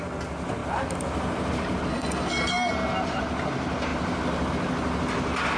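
Busy restaurant-counter din: steady background chatter of a crowd with a low hum. A brief metallic ring, like a steel plate or utensil, sounds about two and a half seconds in, and there is a short clatter near the end.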